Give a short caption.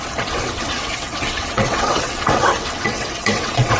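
Wooden spatula stirring thick, wet curry gravy in a non-stick wok, with irregular soft scrapes and knocks against the pan over the low sizzle of the gravy cooking on the heat.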